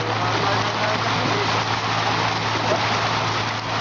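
Milkfish thrashing and splashing in a crowded harvest net, a dense rain-like patter of water, over a steady low hum.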